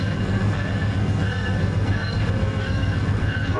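Amtrak GE Genesis diesel locomotive running steadily with a low hum as the train pulls out. Its multi-tone horn starts sounding about three and a half seconds in.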